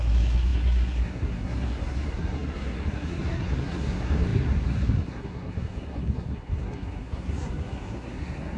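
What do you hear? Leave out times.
City street traffic noise, a steady hum of cars on the road.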